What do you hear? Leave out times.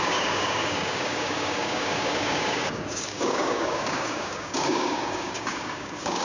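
Tennis rally on a clay court.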